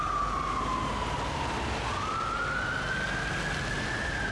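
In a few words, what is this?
siren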